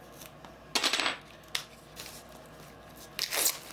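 Plastic wrap being pulled off a cosmetics palette: two short crinkling rustles, about a second in and again near the end, with a small click between them.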